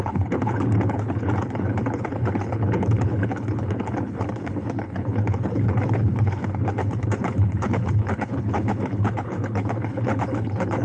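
Light horse-drawn cart driven downhill at a gallop: pounding hooves and the rattle of the wheels and cart make a dense, unbroken clatter over a steady low rumble.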